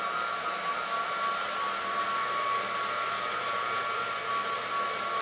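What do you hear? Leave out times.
Single-disc rotary floor buffer running steadily over a hardwood floor, a steady whine over a motor hum. Its pad is scrubbing and abrading the old finish to prepare the floor for a new coat.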